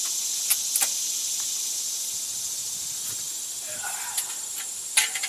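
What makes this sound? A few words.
jack stand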